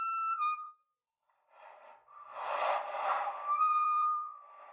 Sound effects > Objects / House appliances
COMMic-Samsung Galaxy Smartphone, CU Megaphone, Feedbacks 01 Nicholas Judy TDC
feedback, squeal, megaphone, loud, Phone-recording